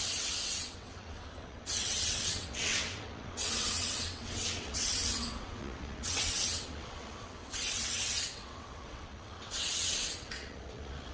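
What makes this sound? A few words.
spray paint can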